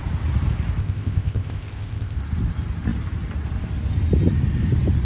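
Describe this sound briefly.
Road traffic.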